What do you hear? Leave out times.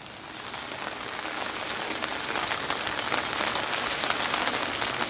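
Steady rain falling on leaves and pavement.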